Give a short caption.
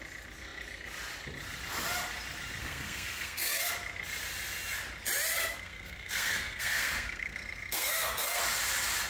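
Heavy-vehicle noise: a steady low rumble with several short, loud bursts of hiss carrying brief squealing tones.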